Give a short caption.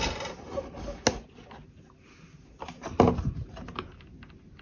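Hands reassembling a foam model aircraft's 3D-printed tilt-motor mount and pushrod: scattered small plastic clicks and knocks.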